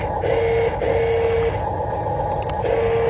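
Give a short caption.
The electric tipper motor of a HuiNa 1573 RC dump truck whines as it raises the loaded bed to dump soil.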